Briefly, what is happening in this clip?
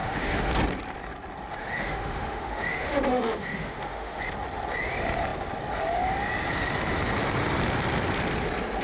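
Electric RC truck heard from a camera on its own body while driving on asphalt: the motor and gears whine, sweeping up in pitch again and again as the throttle is worked, over a steady rush of tyre and wind noise.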